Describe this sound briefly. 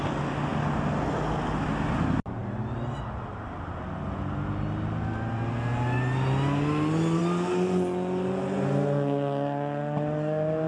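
Cars accelerating hard away along a dual carriageway, engine notes climbing in pitch again and again as they rev up through the gears, with tyre and traffic noise underneath; the sound breaks off abruptly a few times.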